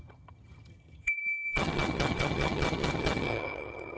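Shot-timer start beep, then an M1 Garand semi-automatic rifle firing eight rounds in quick succession, about five shots a second, emptying its clip.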